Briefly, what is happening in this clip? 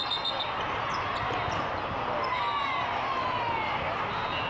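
Indoor volleyball play in a large hall full of crowd chatter: ball hits and sneakers squeaking on the court, with short, high referee whistle blasts.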